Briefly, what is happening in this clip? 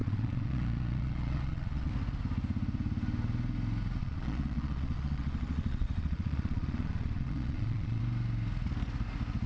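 Polaris Sportsman 500 H.O. ATV's single-cylinder four-stroke engine running through a modified stock muffler with an added 2-inch exhaust exit. Revs rise and fall as the quad is ridden around.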